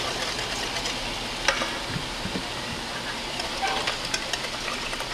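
A whisk scraping and stirring blended tomato sauce through a stainless steel mesh strainer, with a few sharp clicks of metal on the mesh. Under it runs a steady sizzle of pork browning in a pan.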